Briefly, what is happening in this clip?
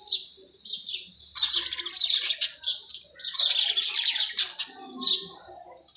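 A flock of budgerigars chirping and chattering in quick, high-pitched calls, with brief pauses between bursts.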